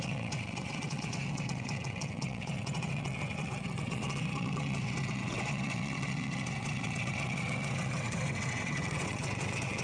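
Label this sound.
motorcycle engine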